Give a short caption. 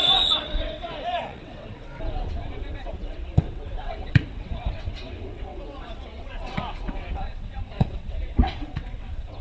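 Football players shouting to each other on the pitch.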